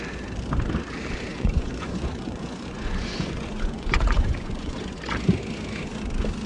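Wind rumbling on the microphone and sea water lapping against an inflatable boat as it drifts, with a few faint knocks and clicks from the boat.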